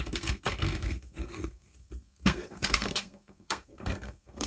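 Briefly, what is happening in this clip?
Small Torx screwdriver backing a short screw out of a Dyson Fluffy cleaner head's clear plastic side housing: irregular clicks and scrapes of the bit and the plastic parts being handled.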